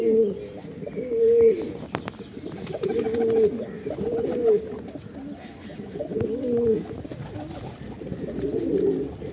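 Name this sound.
pigeon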